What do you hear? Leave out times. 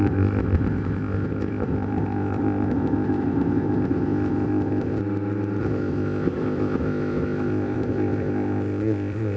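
Kawasaki Z1000 inline-four engine running at a steady cruising pitch.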